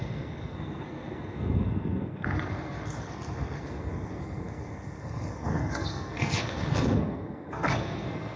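Corrugated plastic wire loom being handled and trimmed: scattered rustles and a few sharp clicks, the sharpest about two and a half seconds in and again about seven and a half seconds in.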